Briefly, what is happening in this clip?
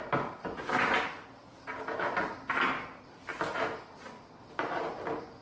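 Small stones being set down and slid one at a time across a hard tabletop.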